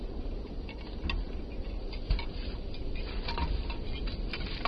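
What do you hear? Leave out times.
Low wind rumble on the microphone with scattered light ticks and pattering while a small dachshund trots across grass trailing a rope leash.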